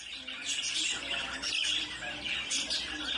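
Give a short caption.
Budgerigars chirping and chattering without pause, a dense stream of quick, sharp chirps.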